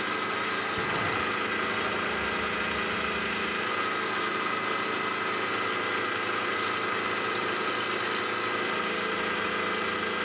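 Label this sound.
drilling machine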